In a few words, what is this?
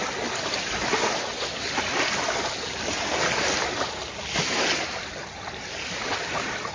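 lake waves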